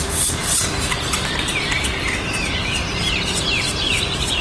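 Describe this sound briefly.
Black woodpecker nestlings begging with short rasping calls in a steady rhythm.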